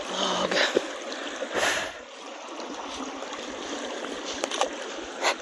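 Shallow headwater stream of the North Santiam River running over rocks, a steady rushing trickle, with a few short knocks from footsteps on the log crossing it.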